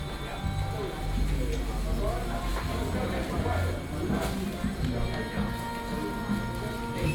Longjing Station, 台中市龍井區龍泉里 - In the station hall
In the station hall
Longjing District, Taichung City, Taiwan